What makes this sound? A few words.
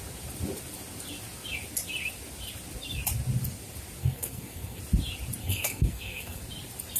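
bird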